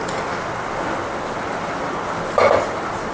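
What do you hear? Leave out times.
Steel kitchenware clinking at a gas stove: a metal lid and a metal spatula knocking against a griddle and pans. There are a few short ringing clinks.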